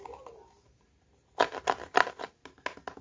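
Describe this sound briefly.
Fingers tapping and handling hard plastic toys, including a plastic toy handbag.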